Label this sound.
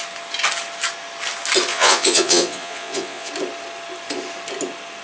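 hand tools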